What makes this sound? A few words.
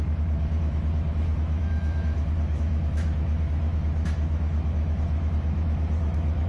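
train engine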